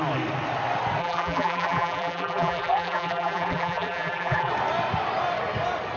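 Arena crowd cheering steadily in a large hall, the crowd's reaction to a putback dunk just made.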